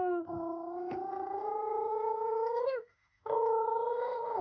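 A person's voice making a long, rolling "brrrr" engine noise for a toy bus being pushed along the track, broken off briefly about three seconds in and then taken up again.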